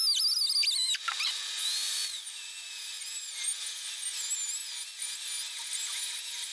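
Angle grinder with a thin cut-off disc cutting through the steel bearing retainer ring on an axle shaft, so the pressed-on retainer can be cracked off. A thin, high whine that wavers in pitch as the disc loads in the cut. It dips briefly a little over a second in and is fainter after about two seconds.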